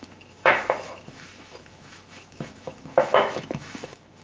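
Ceramic mixing bowl clattering as a gloved hand tosses dried green laver with sesame seeds: two brief bursts of knocks and scrapes, about two and a half seconds apart.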